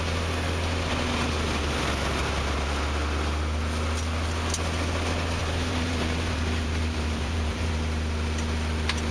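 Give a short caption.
Cessna 185 Skywagon floatplane's six-cylinder piston engine and propeller running at a steady, even drone, heard from inside the cabin while the plane moves on the water.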